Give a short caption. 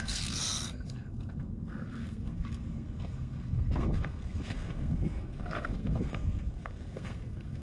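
Wind buffeting an action camera's microphone over water lapping on shoreline rocks, with a spinning reel being cranked to retrieve line.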